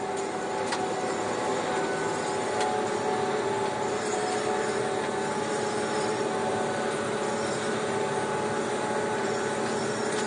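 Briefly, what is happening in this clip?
John Deere 6330 tractor working steadily under load, heard from inside the cab while it pulls a John Deere 1365 mower through tall reed canary grass: an even engine drone with a few steady tones.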